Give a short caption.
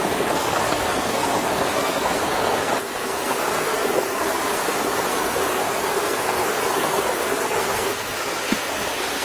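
Small rocky stream running and cascading over stones in a steady rush, with a few sharp knocks here and there.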